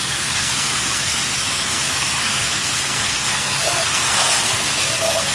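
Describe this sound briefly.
Battery-powered Thomas toy train's small motor running steadily, a continuous whirring hiss as it pulls its coaches along plastic track.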